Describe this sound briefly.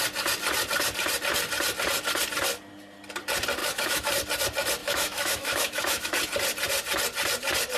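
A carrot being grated on a metal hand grater.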